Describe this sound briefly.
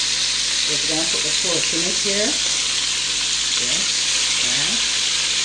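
Pieces of browning-seasoned pork sizzling steadily in hot oil and garlic in a pot as they are laid in to brown.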